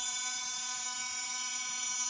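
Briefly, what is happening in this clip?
Small 12-volt DC water pump running, a steady high-pitched electric buzz. It is loud because its motor has no housing of its own.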